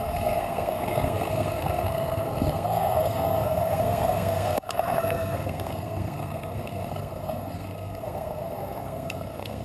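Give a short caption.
Steady road and wind noise of a bicycle ride on an asphalt street, picked up by a bike-mounted camera, with a few sharp knocks from bumps in the road and low rumbles of passing traffic.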